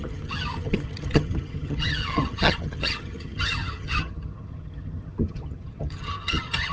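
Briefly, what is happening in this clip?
Water lapping and slapping against a bass boat's hull, with wind on the microphone and scattered knocks and squeaks from the boat.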